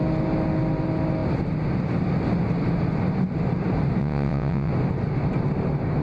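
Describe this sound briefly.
BMW M4 Competition (F82) twin-turbo 3.0-litre straight-six under hard acceleration at autobahn speed, heard from inside the cabin.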